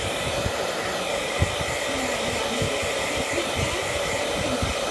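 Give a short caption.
Steady, loud whirring machine noise, like a running fan or blower, with a few constant tones in it and no change in pitch or level.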